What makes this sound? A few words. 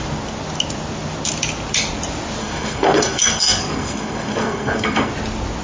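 socket ratchet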